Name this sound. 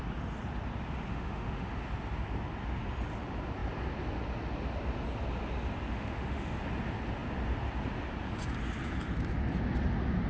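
road traffic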